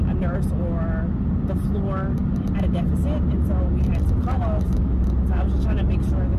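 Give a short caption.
A woman talking inside a moving car, over the steady low rumble of road and engine noise in the cabin.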